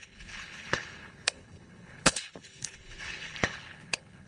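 A single shot from a suppressed .308 AR-10 rifle about two seconds in, a sharp crack, with several fainter sharp clicks around it and wind noise on the microphone.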